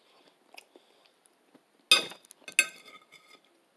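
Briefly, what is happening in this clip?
Soft chewing.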